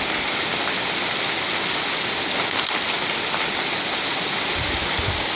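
Steady hiss of falling water from a low-flowing waterfall. Near the middle, two quick clicks about a tenth of a second apart, the camera's shutter firing.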